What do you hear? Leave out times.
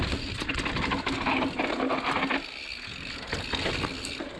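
Mountain bike riding over a dirt trail: the tyres rumble and the bike rattles over the rough ground, with wind noise on the microphone.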